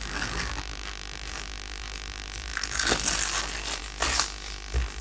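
A cardboard router box being opened by hand, with a pen worked at its sealed flap. Faint rustling at first, then louder scraping and tearing of the cardboard about three seconds in, and a few sharp taps near the end.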